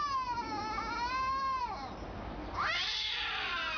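Two domestic cats caterwauling at each other in a territorial standoff: a long, wavering yowl lasting about two seconds, then after a short pause another yowl that rises and falls.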